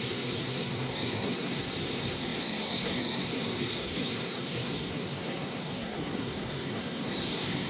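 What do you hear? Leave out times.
Steady mechanical hiss with a faint low hum, like running machinery.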